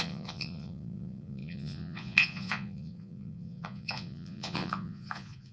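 Sharp plastic clicks and knocks as the plastic case of a small LED product counter is handled and set down, over a low steady hum that stops about four and a half seconds in.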